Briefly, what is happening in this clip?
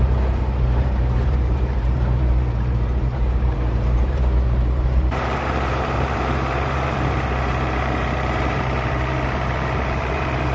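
Belarus 820 tractor's four-cylinder diesel engine running steadily under load while pulling a plough, heard from inside the cab.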